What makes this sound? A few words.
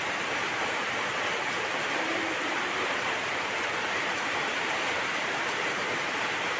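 rain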